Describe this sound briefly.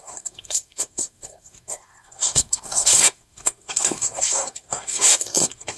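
Kittens pawing and nosing through paper coin flips and small clear plastic coin stands.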